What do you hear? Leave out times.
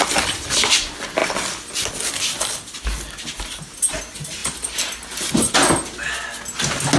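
A pet dog making vocal sounds, heard amid rustling and knocks from a phone being handled and carried.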